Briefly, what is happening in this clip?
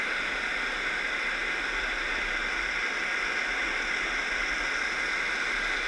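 Steady rushing hiss of water heard through a GoPro's underwater housing as it is towed along the seabed on a scallop dredge.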